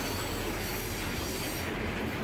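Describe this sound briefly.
Freight train of ore container wagons hauled by two ÖBB electric locomotives rolling past.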